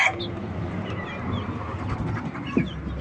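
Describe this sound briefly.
A flock of young chickens clucking and peeping.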